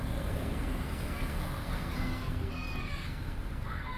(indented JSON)
{
  "title": "Nanchang Park, Zhongzheng Dist., Taipei City - in the Park",
  "date": "2017-02-03 18:09:00",
  "description": "in the Park, Child, Children's play area, Traffic sound",
  "latitude": "25.03",
  "longitude": "121.52",
  "altitude": "17",
  "timezone": "GMT+1"
}